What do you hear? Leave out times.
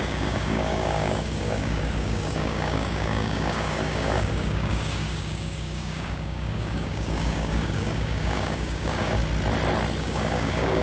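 Kohler SH265 6.5 hp single-cylinder engine running steadily under load, driving a pressure-washer pump, with the hiss of the spray from the wand.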